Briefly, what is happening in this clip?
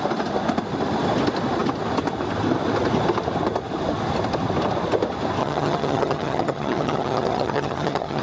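A 15-inch gauge railway carriage running along the track: its wheels on the rails make a steady rumble and clatter.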